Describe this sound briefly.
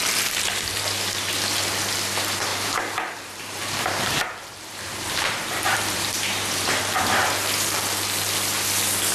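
Sliced red bell peppers, cabbage and floured chicken thighs sizzling in olive oil in frying pans, a steady hiss with a few short clicks.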